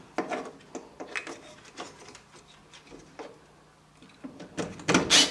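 Small clicks and knocks of a metal nut driver and screws against the furnace's sheet-metal cabinet and the plastic pressure switch. About four and a half seconds in, a run of loud scraping strokes follows as a quarter-inch nut driver turns a screw into the pressure switch's mount.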